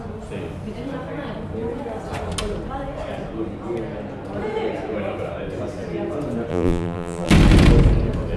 This audio shows the different sounds that we can hear outside the library of the the library of the Faculty of Philosophy of the University.
You can hear:
- Sound of the door opening
- Door slaming shut
- The sound of the anti-theft system with the door open
- The sound of the anti-theft system with the door closed
- Background voices
Gear:
- Zoom h4n
- Cristina Ortiz Casillas
- Erica Arredondo Arosa
- Carlos Segura García
Madrid, Spain, 27 November 2018